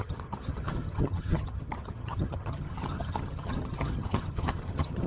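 Hooves of several horses and pack mules clip-clopping on a dirt road, an uneven run of knocks, with one heavier thump near the end.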